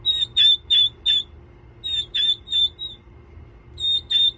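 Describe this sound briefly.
Young white turkey poults peeping.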